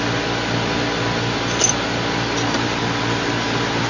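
Small room air conditioner running with a steady hum, with a sharp light click a little under two seconds in and a fainter one soon after as the wooden, glass-paned clock door is handled.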